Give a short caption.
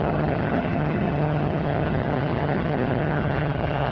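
Boeing 737-300's CFM56-3 turbofan engines at takeoff thrust, a loud, steady roar with a faint high whine, as the jet makes its takeoff run.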